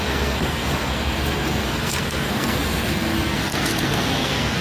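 Steady low background rumble, with a faint hum partway through and a couple of faint ticks.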